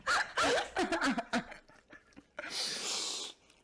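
People laughing hard into a close microphone, loud high-pitched squeals of laughter for about a second and a half. About two and a half seconds in comes a second-long breathy, hissing burst of air.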